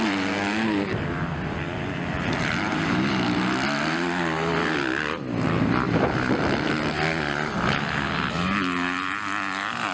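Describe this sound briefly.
MX2 motocross bike engines revving hard through corners and straights. The engine pitch rises and falls over and over as riders shift and get on and off the throttle, with one bike after another passing close by.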